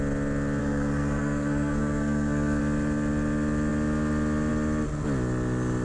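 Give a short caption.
A 2022 Honda Grom's single-cylinder engine, fitted with an aftermarket cam, intake and ECU flash, pulling hard at highway speed in fourth gear, its pitch slowly climbing.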